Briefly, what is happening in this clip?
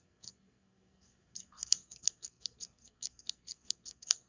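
Scissors snipping over and over.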